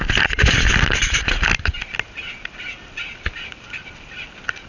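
Pedal go-kart rattling and clattering as it is ridden, with a burst of knocks and rattles in the first two seconds, then fainter scattered ticks.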